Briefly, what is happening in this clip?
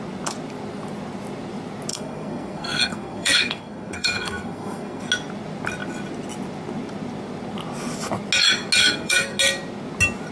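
Metal knife and fork clinking and scraping against a ceramic plate while cutting pancakes: scattered short ringing clinks, some in quick clusters of several.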